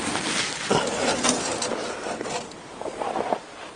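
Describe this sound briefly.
Steel shovel scraping ash across the metal floor of a Central Boiler Classic Edge 350 outdoor wood boiler's reaction chamber.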